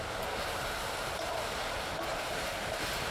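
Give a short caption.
Whole kul (Indian jujube) fruit sizzling as they fry in hot oil in a wok, a steady frying hiss, while being stirred, a metal spatula knocking against the pan now and then in scattered sharp clicks.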